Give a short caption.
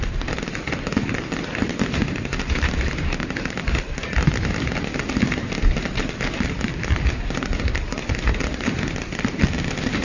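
Aerial fireworks display: a dense, continuous crackling and popping over repeated deep shell bursts.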